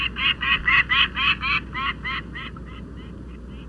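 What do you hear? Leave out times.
Peregrine falcon calling.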